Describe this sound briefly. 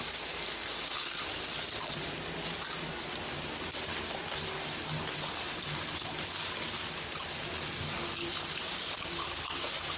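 Crinkling of a clear plastic glove and crackling of crispy fried chicken being torn apart by hand, with chewing.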